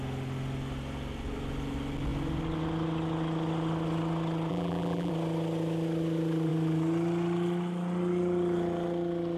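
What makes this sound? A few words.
boat engine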